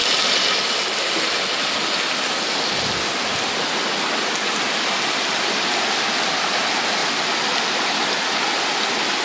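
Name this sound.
sizzling meat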